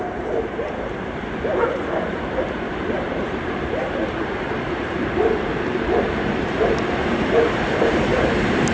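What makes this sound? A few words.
train horn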